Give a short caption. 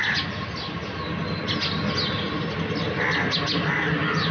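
Small birds chirping: short, high, quick chirps repeating over and over, against a steady low background noise.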